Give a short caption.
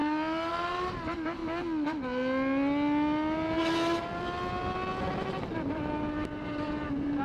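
Yamaha XJ6's inline-four engine through a 4-into-1 full exhaust with no muffler, pulling under throttle.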